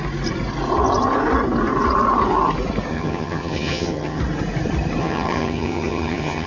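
Leopard growling and snarling in a rough, raspy run, loudest from about a half to two and a half seconds in.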